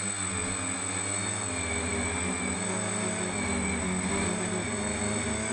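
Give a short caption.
Multicopter's electric motors and propellers heard from a camera mounted on the copter itself, running loud and steady with the pitch wavering up and down as the throttle changes. A steady high whine runs over it.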